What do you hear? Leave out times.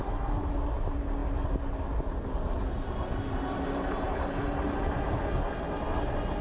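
Electric bike hub motor whining steadily while riding.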